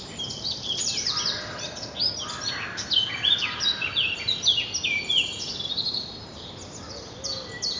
Avenue Achille Reisdorff, Uccle, Belgique - finally peace 4